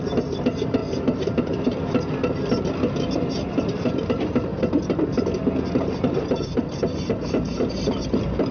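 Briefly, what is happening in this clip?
Caterpillar 335 Next Gen excavator's diesel engine running steadily.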